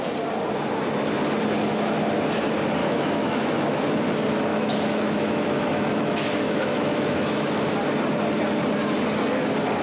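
Steady hum of shoe-factory machinery running in a large production hall, a constant noise with a couple of held pitched tones and a few faint brief ticks.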